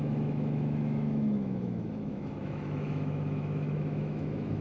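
Second-generation Dodge Ram's 5.9-litre 24-valve Cummins inline-six turbodiesel heard from inside the cab, pulling under heavy towing load on a steep climb. About a second and a half in the revs fall and the engine briefly eases off as the six-speed manual is shifted up a gear, then it pulls steadily again at lower revs.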